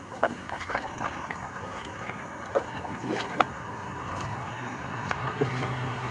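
Kayak paddling: water dripping and plopping off the paddle blades as they dip and lift, in short irregular drips and splashes. A low steady hum comes in about halfway through.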